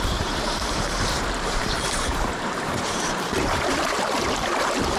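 Wind gusting on the microphone over the steady rush of stream water, growing louder a little past halfway.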